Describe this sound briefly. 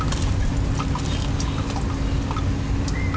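Outdoor ambience.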